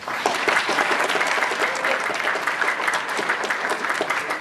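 Audience applauding, breaking out suddenly and keeping up dense, steady clapping.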